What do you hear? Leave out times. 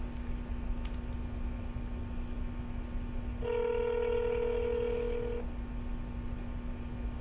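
Telephone ringback tone of a call waiting to be answered.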